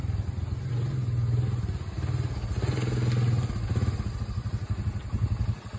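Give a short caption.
1996 Honda FourTrax 300 ATV's single-cylinder four-stroke engine running as the quad rides across the lawn, growing louder as it comes closer.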